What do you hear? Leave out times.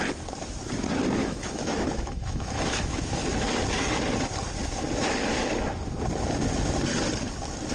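Snowboard sliding and carving down packed snow.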